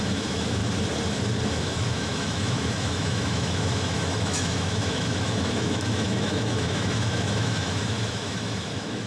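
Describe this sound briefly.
A passenger train's carriage running on the rails, heard through an open window: a steady rumble of wheels and track that grows louder as the train picks up speed.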